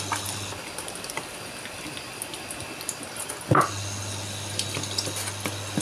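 Cooking cream poured from a carton into a frying pan of fish and green beans: faint dripping and splashing, with one short, louder sound about three and a half seconds in. A low steady hum runs underneath and drops out for a few seconds.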